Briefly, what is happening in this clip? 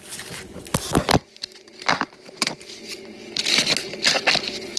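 Hands handling loose DVD discs: a string of sharp clicks and clacks as the discs knock together, mixed with irregular rustling.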